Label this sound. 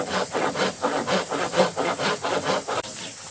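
bamboo cutting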